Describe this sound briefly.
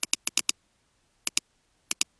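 Computer mouse button clicking: sharp clicks in close pairs, about a dozen in all.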